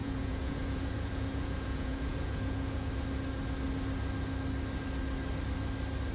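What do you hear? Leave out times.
Diesel locomotive engine idling, a steady low rumble with a constant hum that does not change.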